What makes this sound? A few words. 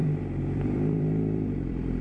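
motorcycle engine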